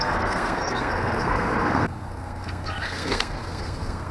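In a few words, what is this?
traffic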